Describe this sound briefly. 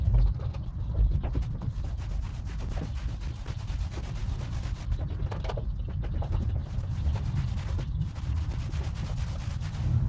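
Paint roller on an extension pole being rolled over a wall, a steady rubbing of the paint-loaded roller cover against the surface.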